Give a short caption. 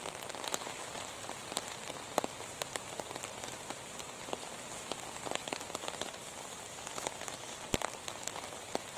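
Steady rainfall, an even hiss with many separate drops ticking sharply.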